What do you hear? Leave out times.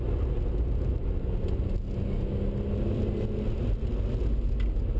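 Audi RS4 B5's 2.7-litre twin-turbo V6 under hard acceleration, heard from inside the cabin. Its note climbs in pitch in several long sweeps, over a constant loud road and wind rumble.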